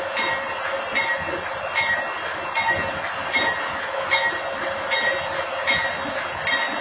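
A railroad warning bell ringing at an even pace, a little more than once a second, over a steady hum while a diesel locomotive stands stopped at the crossing.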